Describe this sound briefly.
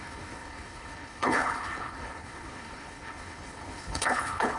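Table tennis ball and racket.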